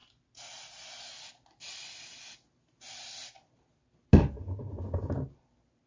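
Spray bottle of water misted onto hair in three short hissing sprays. About three and a half seconds in, a louder thump followed by a second of rustling handling noise.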